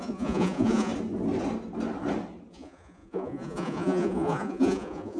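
Rolling and scraping noise of a child's wagon and other items being shifted on a concrete floor, in two stretches of a few seconds each.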